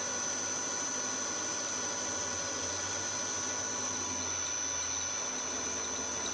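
Hafco HM 54GV milling machine running an end mill through an aluminium bracket as the table feeds along: a steady high-pitched whine from the machine over the noise of the cut.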